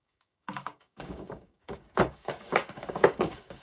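Paper and cardboard packaging being handled: a quick run of crinkles, taps and clicks starting about a second in.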